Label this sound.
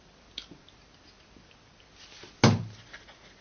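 clicks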